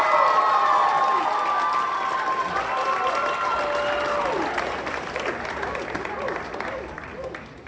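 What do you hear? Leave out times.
Audience cheering and applauding, with many high-pitched shrieks and cheers over the clapping.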